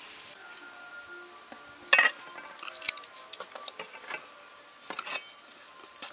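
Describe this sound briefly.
A cleaver knocking on a wooden chopping board as garlic cloves are cut: scattered sharp knocks and clicks.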